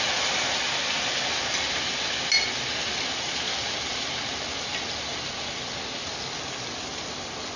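Teriyaki-marinated chicken breasts frying in oil and butter in a nonstick pan over low heat, a steady soft sizzle that slowly gets quieter. A single light metallic clink about two and a half seconds in.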